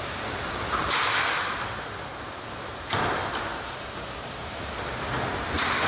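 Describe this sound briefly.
Large plastic ebb-and-flow trays being slid and shifted on a rolling bench: a series of scraping swishes, about seven in all, some starting with a sharp knock.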